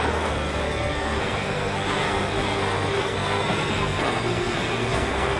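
Steady rush of wind and propeller noise from a camera riding on a Parrot Disco drone in flight, with its rear-mounted electric motor running at part power under a faint steady hum.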